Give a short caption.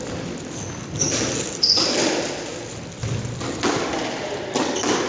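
Squash rally.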